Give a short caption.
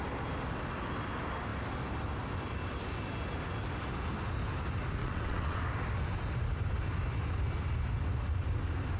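Road traffic passing close by in a steady stream, cars and larger vehicles swelling and fading one after another.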